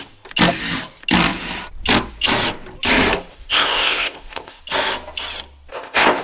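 Power drill running in short, irregular bursts, about ten of them, as bolts are backed out to take the truck's front fender off.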